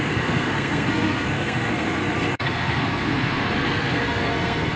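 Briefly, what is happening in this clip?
Steady low background hum and hiss, engine-like.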